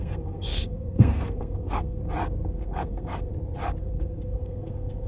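Graphite pencil sketching on sketchbook paper: quick, short scratching strokes, about two a second, with one sharper tap a little under one and a half seconds in.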